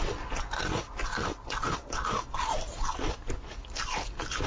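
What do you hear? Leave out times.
Close-miked biting and chewing of moulded frozen ice: rapid, dense crunches one after another as the ice breaks between the teeth.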